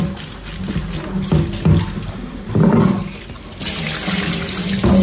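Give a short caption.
Kitchen tap running into a sink as a plastic cutlery tray is rinsed under it, with about six hollow knocks as the tray is handled against the sink.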